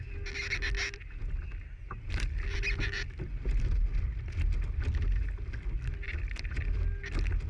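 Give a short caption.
Water rushing and splashing along the hull of a Lintel IOM radio-controlled sailing yacht as it sails through choppy water, with wind rumbling on the stern-mounted camera's microphone and frequent sharp spray hits.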